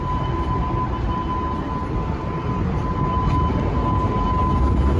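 City street traffic noise with a low engine rumble that grows louder toward the end, and a thin, steady high-pitched tone throughout.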